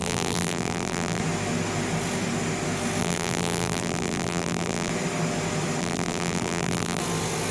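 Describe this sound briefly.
Rotary sandpaper wheel of a shoe-finishing machine running with a steady motor hum.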